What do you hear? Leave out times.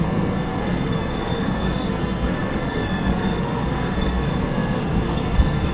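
Norfolk Southern maintenance-of-way camp train rounding a sharp curve: a steady low rumble of the locomotive and rolling cars, with thin, high, drawn-out wheel squeal from the flanges grinding on the curved rail.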